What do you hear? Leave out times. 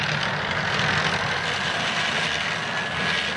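Rakushka (BTR-MDM) tracked armoured personnel carrier's diesel engine running, a steady broad noise with a faint high whine.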